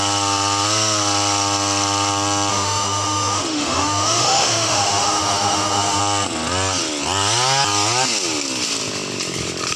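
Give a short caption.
Petrol pole saw's small two-stroke engine running.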